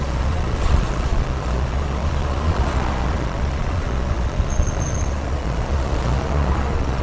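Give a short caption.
Steady road and engine noise of a car driving through city traffic.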